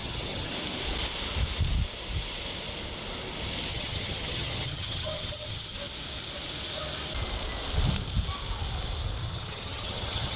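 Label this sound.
grilling fish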